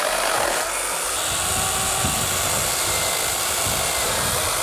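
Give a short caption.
Ribimex PRBAT20/TRO battery chainsaw, powered by two 20 V packs, running continuously as its chain cuts through a branch about 15 cm thick. The motor's whine wavers up and down in pitch as it is loaded in the wood.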